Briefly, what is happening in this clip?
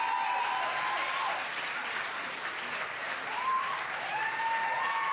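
Audience applauding, with whoops and cheering shouts rising above the clapping.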